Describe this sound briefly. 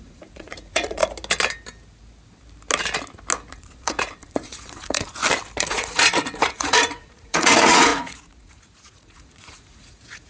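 Hands opening a metal slime tin and working slime out of it.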